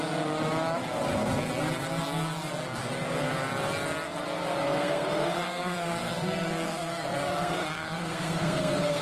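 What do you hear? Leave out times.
Several small racing motorcycles pass close by, their engines revving up and down through the gears, with the overlapping engine notes rising and falling as each bike goes by.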